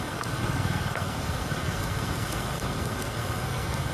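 Fingers picking apart grilled fish and folding lettuce leaves: a few faint clicks and small crackles, the clearest about half a second and a second in, over a low steady background.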